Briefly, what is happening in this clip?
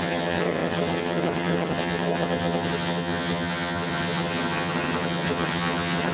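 Steam locomotive hauling a passenger train: chuffing exhaust, steam hiss and wheel clatter as it runs past.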